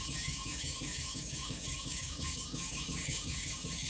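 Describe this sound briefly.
Steel blade of a Takamura Chromax kitchen knife being sharpened on a whetstone.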